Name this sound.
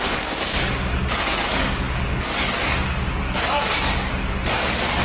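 truck engine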